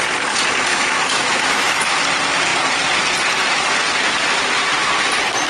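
Motorised Lego train running on plastic track: a steady whir with a few faint ticks.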